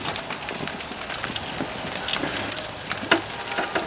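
Squash halves sizzling in aluminium foil pans on a hot grill, with a few light clicks of metal tongs against the pan, the loudest right at the start.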